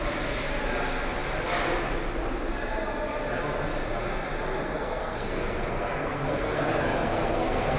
Power Station of Art, Shanghai - Erection of power lines
Construction workers are arranged exhibition, the third floor, The museum exhibition is arranged, Binaural recording, Zoom H6+ Soundman OKM II (Power Station of Art 20131130-1)